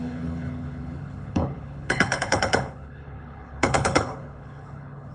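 A drinking glass knocked against a bowl to shake out the last of the ground walnuts: one tap, then a quick run of about eight sharp taps, and after a short pause another run of about five.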